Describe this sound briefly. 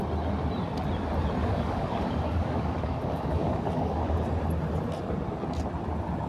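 Steady low rumble of a car driving slowly through town streets, with engine and tyre noise on the paving.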